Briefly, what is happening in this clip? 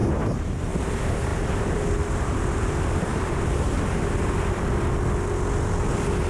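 Four-stroke kart engine running hard on track, its pitch dropping and climbing back several times as the throttle is lifted for corners and opened again. Heavy wind rumble on the helmet-mounted camera's microphone underlies it.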